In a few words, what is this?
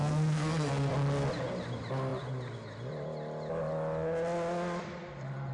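rally car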